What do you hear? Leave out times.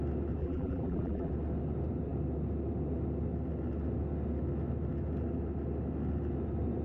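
Steady in-flight cabin noise of an Airbus A320-214 heard from a window seat by the wing: an even rush of airflow over the fuselage with the drone of its CFM56 turbofan engines and a deep low rumble, unchanging throughout.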